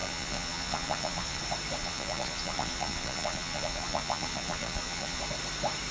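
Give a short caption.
Aquarium filter in a fish tank.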